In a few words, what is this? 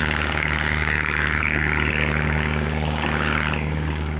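aircraft engine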